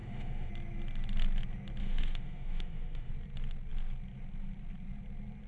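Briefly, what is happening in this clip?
Twin-cylinder motorcycle engine running at road speed, heard through an onboard action camera as a low rumble mixed with wind noise, the loudness rising and falling. Irregular crackles and scrapes come and go throughout.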